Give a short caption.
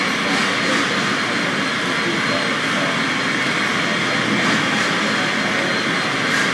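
A steady, even rushing noise with no distinct events, with faint voices in the background.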